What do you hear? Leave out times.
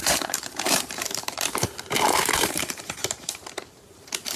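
Plastic wrapper of a Donruss Optic football fat pack crinkling in gloved hands.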